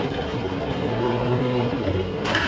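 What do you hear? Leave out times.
Four-wheel drive heard from inside the cab as it crawls over a rough rocky track, a steady engine drone with rattling over the bumps.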